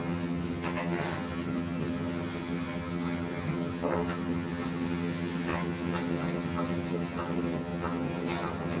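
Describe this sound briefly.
Metal ladle repeatedly clanking and scraping against a steel wok as chilli chicken is stir-fried over a high flame, with many irregular sharp knocks over a steady loud roar from the stove.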